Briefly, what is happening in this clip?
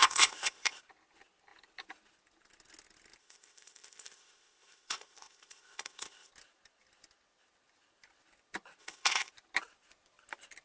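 Scattered clicks, taps and short scrapes of a small metal trigger, its pin and hand tools being worked into a wooden flintlock rifle stock.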